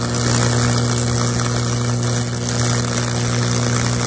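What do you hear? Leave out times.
Microwave-oven transformer humming steadily under high-voltage load while the current arcs and burns through baking-soda-wetted wood between two nail electrodes, with a continuous crackling sizzle.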